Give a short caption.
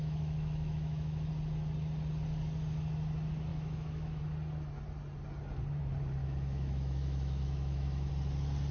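Kenworth truck's diesel engine pulling uphill, heard from inside the cab: a steady low drone whose pitch steps up and down several times, with a few brief rushes of noise over it.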